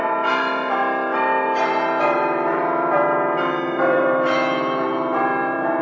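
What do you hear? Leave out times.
Bells pealing.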